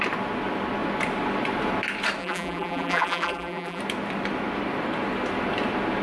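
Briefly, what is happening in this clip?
A small plastic eyeshadow compact and its wrapping being handled and opened: scattered light clicks and crinkles over a steady background hiss.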